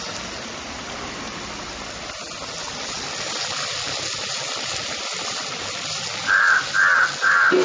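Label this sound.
crow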